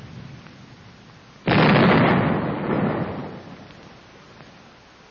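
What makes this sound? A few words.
explosion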